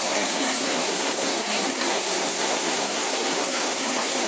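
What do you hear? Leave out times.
Komori Lithrone 426 four-colour sheetfed offset press running.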